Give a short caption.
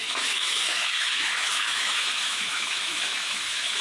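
Chicken frying in a pan pressed under a weighted lid, a steady sizzle with small scattered crackles.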